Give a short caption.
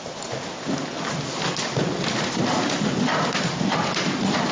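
Hoofbeats of a horse trotting on the sand footing of an indoor arena, a steady run of dull thuds.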